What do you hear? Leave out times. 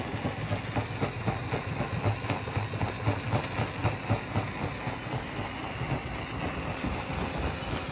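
Rock crusher machine running.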